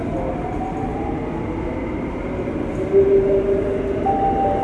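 Downtown Line MRT train running, heard from inside the carriage: a steady rumble with a faint whine rising slightly in pitch, and two brief higher tones, one about three seconds in and one near the end.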